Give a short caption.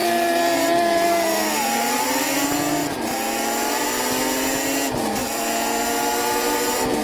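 Onboard 350cc classic racing motorcycle engine running hard, its note rising under acceleration and dropping sharply at each gear change or when the throttle is eased. The recording crackles throughout, which the uploader puts down to moisture in the camera.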